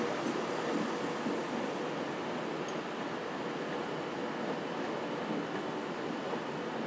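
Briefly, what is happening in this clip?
Class 390 Pendolino electric train running past along a station platform: a steady rumble of wheels on rails with a steady tone underneath.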